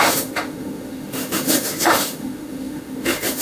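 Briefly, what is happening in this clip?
Kitchen knife slicing a red onion into thin half-rings on a plastic cutting board. A few separate sharp cuts.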